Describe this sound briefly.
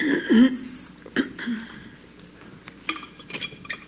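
Scattered audience noises in a meeting hall.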